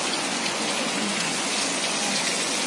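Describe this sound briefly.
Heavy rain pouring down, a steady dense hiss of rain falling on the ground and foliage.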